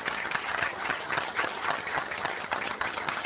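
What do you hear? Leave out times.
A large audience applauding: dense, steady clapping with no let-up.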